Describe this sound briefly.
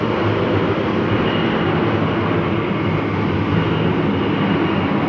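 Jet engines of a Bombardier CRJ regional jet running at high power as it moves along the runway: a steady, loud roar with a faint whine that slowly shifts in pitch.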